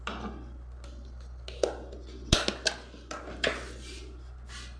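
Wooden spoon stirring melting chocolate in a metal pan set over a pot of hot water, with soft scrapes and a few clicks and knocks against the pan, the sharpest about two and a half seconds in. A steady low hum runs underneath.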